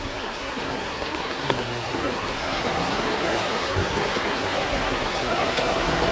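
Steady rushing water noise, slowly growing louder, with a few low thuds near the start and again about three and a half seconds in.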